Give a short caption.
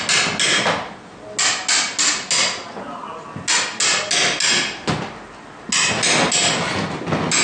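Hand tool strikes on a block of natural stone, metal on stone, coming in quick runs of several blows with short pauses.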